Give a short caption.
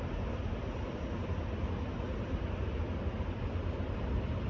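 Steady low rush of a flowing river, with light wind on the microphone and no distinct events.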